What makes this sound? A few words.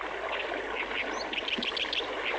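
river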